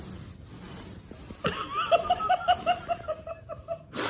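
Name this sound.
laughter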